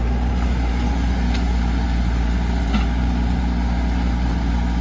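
Mini excavator's diesel engine running steadily: a low, even hum, with a faint click or two about one and a half and three seconds in.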